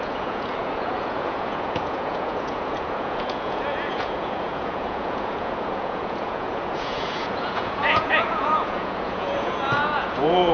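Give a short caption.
Steady outdoor background noise.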